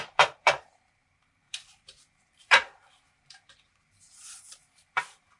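Stack of card stock knocked edge-down on a hard surface to square it: five quick knocks at about four a second, then a single knock a couple of seconds later and a lighter one near the end, with a brief papery rustle just before it.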